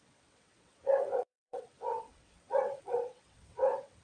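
A dog barking, about seven short barks, some in quick pairs, spread through the last three seconds.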